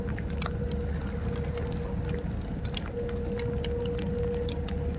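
Rain pattering: scattered drops ticking irregularly over a steady wash of noise. A steady tone runs underneath and breaks off briefly near the middle.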